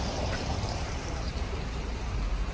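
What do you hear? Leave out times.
Outdoor city ambience: a steady low rumble and hiss, with indistinct voices in the background.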